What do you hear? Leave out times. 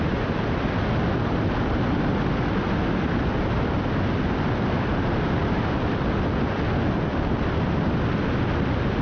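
Steady wind rush buffeting the microphone on a Kawasaki Z1000SX cruising at motorway speed, with engine and road noise underneath and no revving or gear changes.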